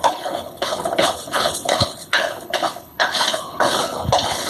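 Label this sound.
spoon and pot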